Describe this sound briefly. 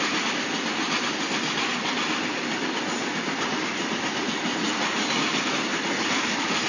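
A long freight train of open box wagons passing close by: a steady rumble and clatter of steel wheels on the rails.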